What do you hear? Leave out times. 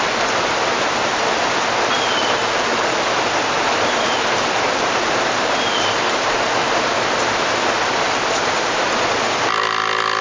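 Steady rain falling, an even hiss.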